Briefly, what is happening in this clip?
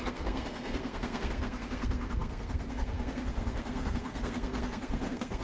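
H0-scale model freight train running on the layout track: a steady hum over a rolling rumble.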